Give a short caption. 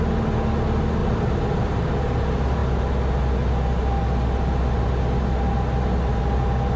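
Steady drone of a Grumman AA-5 light aircraft's piston engine and propeller while slowing on final approach.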